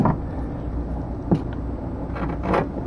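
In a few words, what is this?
scissors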